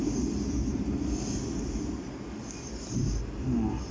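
A red fabric lint brush stroking through a cat's fur, making soft swishes about once a second over a low steady rumble.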